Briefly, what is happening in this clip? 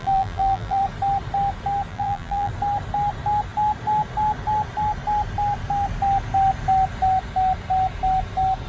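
Glider variometer giving its climb tone.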